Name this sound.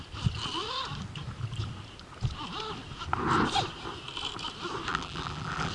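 human voice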